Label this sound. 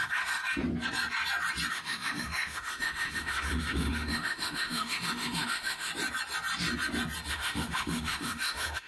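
hand file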